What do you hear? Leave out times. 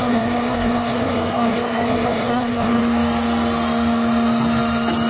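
Radio-controlled model tug boat's electric motor running with a steady, even whir and water churning around it.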